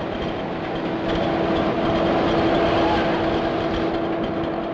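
Dam construction cableway running as its concrete bucket travels on the cables: a steady machinery rumble with a droning hum. It swells about a second in and eases off toward the end.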